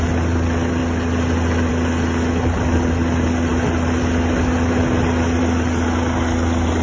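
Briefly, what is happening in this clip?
Helicopter hovering close overhead with a tank slung on a long line: its rotor and engine run loud and steady, with no rise or fall in pitch.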